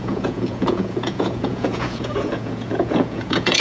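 Small, irregular metal clicks and knocks as square aluminium extrusion uprights and their loosely threaded bolts are handled and fitted onto a metal top plate, with a sharper clack near the end.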